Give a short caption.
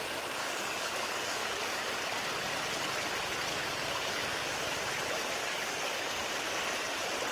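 Water flowing in a stream, a steady, even rush that holds the same level throughout.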